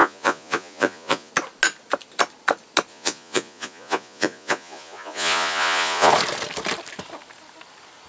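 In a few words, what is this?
knife chopping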